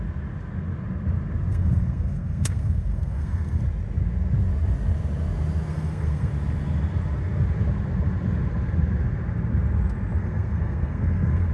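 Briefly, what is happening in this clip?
Inside a moving car: a steady low rumble of engine and tyre noise.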